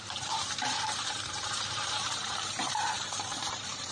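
Stir-fried okra sizzling in a hot non-stick pan as it is scraped out with a spatula into a bowl, with a few short knocks and scrapes over a steady hiss.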